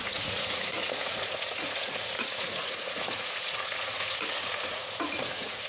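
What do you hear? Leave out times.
Freshly added sliced onions frying in hot oil in a metal pot with a steady sizzle. They are stirred with a wooden spatula that scrapes and knocks against the pan in short clicks.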